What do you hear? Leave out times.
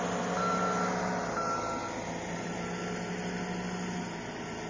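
Caterpillar single-drum vibratory soil compactor's diesel engine running steadily.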